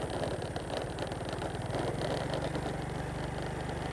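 A vehicle engine running steadily, with an even low pulsing throughout.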